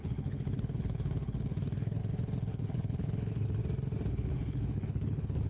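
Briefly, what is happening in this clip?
Bajaj Dominar 400's single-cylinder engine running as the motorcycle is ridden along the road.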